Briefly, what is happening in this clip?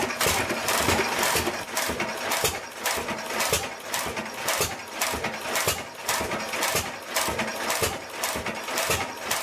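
7hp Waterloo Boy Type K hit-and-miss stationary engine running steadily.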